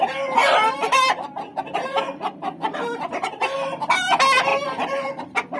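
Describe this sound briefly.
Chickens clucking continuously in quick repeated notes, with several louder calls rising above the clucking at intervals.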